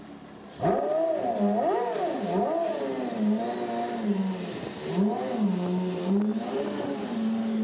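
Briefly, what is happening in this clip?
Porsche Carrera GT's 5.7-litre naturally aspirated V10 running loudly.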